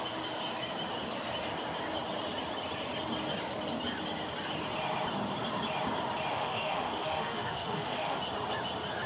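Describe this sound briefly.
A dense, steady chorus of many small bird calls and chirps, with no single call standing out above the rest.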